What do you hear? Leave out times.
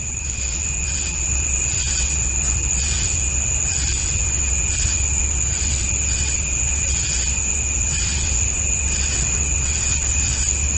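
Crickets singing in a night chorus: a steady high trill with regular pulsed chirps.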